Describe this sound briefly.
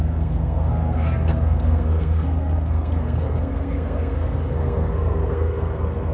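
Street ambience: a vehicle engine's steady low hum, slowly growing louder.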